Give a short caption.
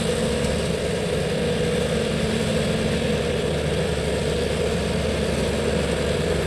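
Tractor engine running steadily while it drives a side-mounted olive lower-branch trimmer through the trees.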